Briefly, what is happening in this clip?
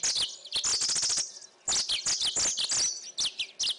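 Yellow-fronted canary (Mozambique canary) singing: long runs of rapid, high-pitched twittering, broken by two short pauses.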